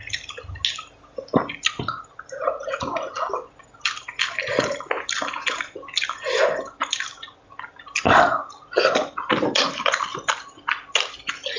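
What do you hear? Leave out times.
Wet squelching and sloshing of fingers mixing rice with thin curry on a metal plate, with many short close-up smacks and clicks of eating by hand.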